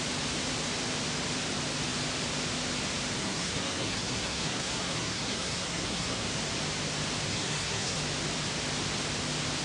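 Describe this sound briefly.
Steady hiss with a low, steady electrical hum beneath it, unchanging throughout: the noise floor of an old film transfer that carries no sound of its own.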